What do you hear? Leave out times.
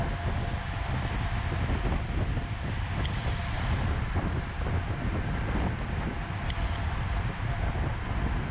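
Wind buffeting the microphone in a continuous low, fluttering rumble over a steady rushing road noise, with a few faint clicks.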